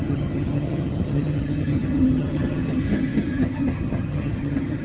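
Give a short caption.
Diesel-hauled freight train of tank cars passing close by.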